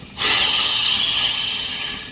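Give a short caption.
A man breathes hard through a clear face mask, drawing about five deep, hissing, rasping breaths.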